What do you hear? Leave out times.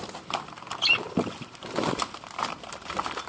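A flock of budgerigars fluttering their wings and giving short, high chirps, mixed with many small clicks.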